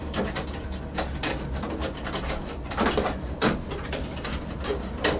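Scattered faint clicks and ticks of cable connectors being pulled out of their sockets on a printer's circuit board, with sharper clicks about three and a half seconds in and twice near the end.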